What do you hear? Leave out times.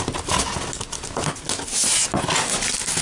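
Cardboard record mailer being opened by hand: packing tape pulled loose and stiff cardboard flaps scraping and crinkling.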